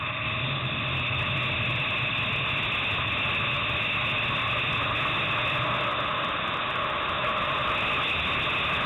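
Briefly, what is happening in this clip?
Motorcycle engine running under load at speed, heard from onboard the bike with wind rush over the microphone; a loud, steady sound with little change in pitch.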